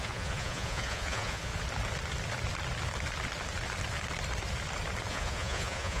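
Light rain falling, a steady hiss with many small scattered drop ticks over a low rumble.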